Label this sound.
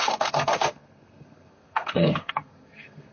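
computer keyboard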